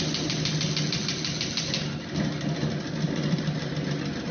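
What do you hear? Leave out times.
Screwdriver shaft held against a spinning steel flywheel drum, scraping in bursts of harsh hiss that in one stretch break into a fast run of ticks. Under it the electric-motor-driven rig hums steadily.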